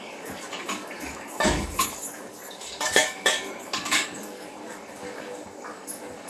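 Steel spoon clinking and scraping against a stainless steel plate as egg fried rice is scooped, in a handful of separate knocks, the loudest about one and a half seconds in.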